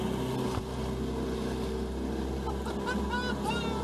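A small boat's motor running steadily at low speed, a continuous low hum. A few short, high-pitched cries come in about three seconds in.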